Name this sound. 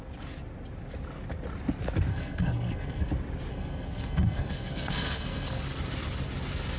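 whistle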